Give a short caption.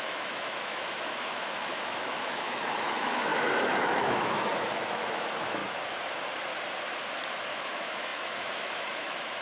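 Steady rushing outdoor background noise with no clear tone.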